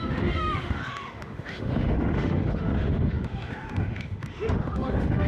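Young footballers' high voices shouting and calling out during play, several overlapping, over a loud low rumbling noise that swells from about two seconds in.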